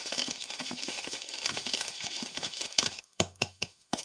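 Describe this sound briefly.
Hand whisk beating eggs, sugar and cornstarch in a bowl for pastry cream.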